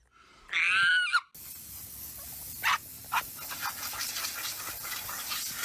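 A cat meows once, loud and short with a bending pitch, about a second in. Then comes a steady loud rush of wind from air blowing past the open window of a moving car into a bulldog's face.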